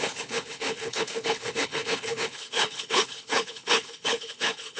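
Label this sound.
hand saw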